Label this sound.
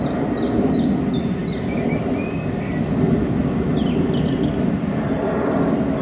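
steam train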